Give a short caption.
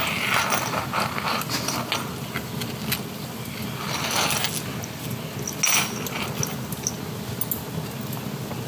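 A wood fire crackles faintly with scattered small clicks while a cat rolls and shifts on a hardwood floor.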